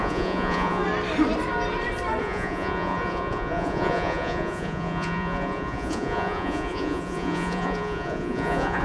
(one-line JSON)
{"title": "Partizanska cesta, Maribor, Slowenia - yard ambience, kids, 6pm bells", "date": "2017-03-30 18:00:00", "description": "kids and parents waiting in front of a house, other kids come & go. 6pm church bells\n(Sony PCM D50, Primo EM172)", "latitude": "46.56", "longitude": "15.65", "altitude": "276", "timezone": "Europe/Ljubljana"}